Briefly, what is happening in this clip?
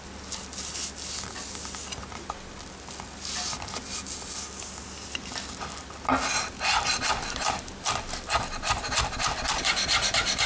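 Chef's knife chopping garlic cloves on a wooden cutting board. First come a few separate cuts.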